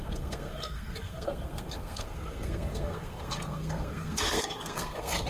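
Close-up mouth sounds of eating rice and fish curry by hand: wet chewing and lip-smacking, heard as many small scattered clicks over a low steady hum, with one louder brief noisy sound about four and a half seconds in.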